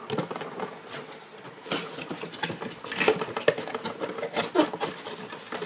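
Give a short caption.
Cardboard packaging being opened and handled: box flaps and an inner cardboard insert scraping, rustling and knocking in irregular bursts.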